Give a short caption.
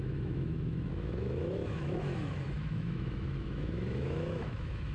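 Motorcycle engine running at a steady pitch while riding.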